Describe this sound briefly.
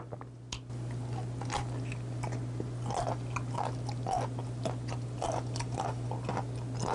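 Close-miked chewing of the gristly larynx end (ulddae) of a boiled hanwoo beef tongue.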